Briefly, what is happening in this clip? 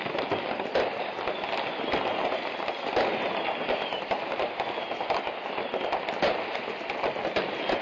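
New Year's Eve fireworks and firecrackers going off all over a town: a dense, unbroken barrage of overlapping bangs and crackling.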